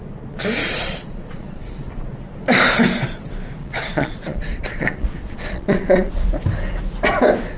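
A man breathes out hard about half a second in, then lets out a run of short, breathy laughs, roughly one a second, the loudest pair a little after two and a half seconds in.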